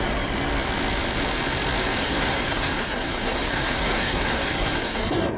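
A steady, noisy, mechanical-sounding drone that fades out about five seconds in, with a knock as it dies away.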